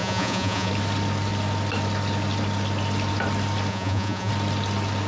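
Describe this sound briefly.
Chickpeas and green pepper frying in ghee in a metal pan, a steady sizzle over a steady low hum, as a wooden spoon stirs them, with a few light knocks of the spoon against the pan.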